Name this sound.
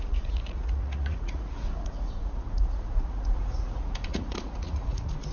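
laptop parts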